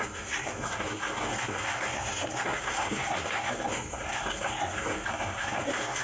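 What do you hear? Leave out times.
Thai ridgeback dog splashing water with its muzzle in a shallow terracotta basin.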